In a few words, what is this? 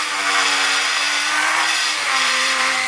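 rotary tool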